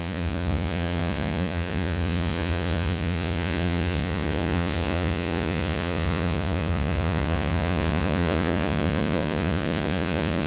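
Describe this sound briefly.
Union Pacific freight locomotive's air horn.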